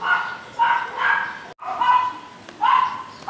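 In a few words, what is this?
dog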